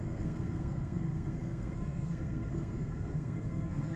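Airliner cabin noise as the jet rolls along the runway after landing: a steady low rumble from the engines and wheels, with faint steady whining tones above it. A brief high squeak comes near the end.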